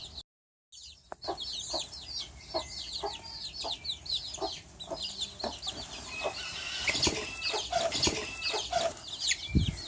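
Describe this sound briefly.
Baby chicks peeping rapidly and continuously in short, high, falling notes, with a hen clucking now and then.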